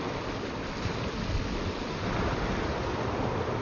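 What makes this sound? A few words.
ocean waves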